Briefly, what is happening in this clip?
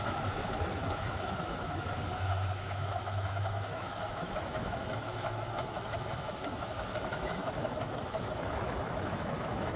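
Heavy diesel earthmoving machinery running at work: a low diesel engine drone with a wavering higher whine above it and a metallic rattle throughout.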